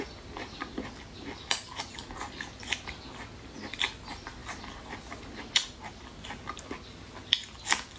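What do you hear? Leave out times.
Close-up biting and chewing of chewy braised skin strips: irregular mouth clicks and smacks, some louder bites among them.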